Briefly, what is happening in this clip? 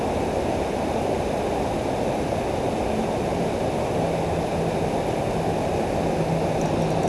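Steady rushing of creek water running over rocks in a shallow riffle.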